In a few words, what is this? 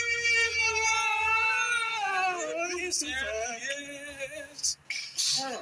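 singing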